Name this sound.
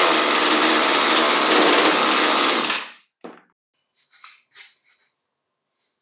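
chainsaw engine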